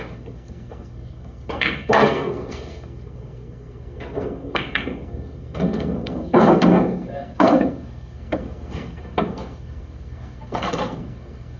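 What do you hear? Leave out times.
Pool balls clacking on a billiard table as shots are played: a handful of sharp knocks.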